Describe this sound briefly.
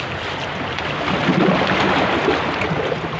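Sea water washing against shoreline rocks: a steady wash with no clear pattern.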